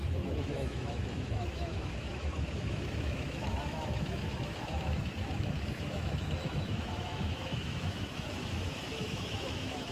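City street traffic, with cars driving past and engines running steadily, mixed with the voices of passers-by talking.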